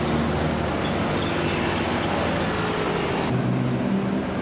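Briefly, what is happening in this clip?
City street traffic noise: a steady rush of passing cars with engine hum, changing abruptly at several edits.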